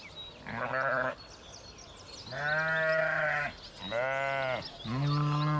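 A farm animal bleating four times: a short bleat about a second in, then three longer bleats close together. Faint high chirps sound behind it.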